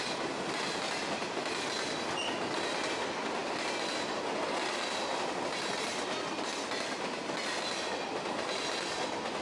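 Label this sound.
freight train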